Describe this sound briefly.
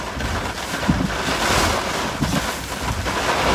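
Storm wind of an approaching hurricane gusting against a car with rain on it, heard from inside the cabin. The gusts rise and fall throughout.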